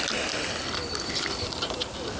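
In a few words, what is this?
fishing reel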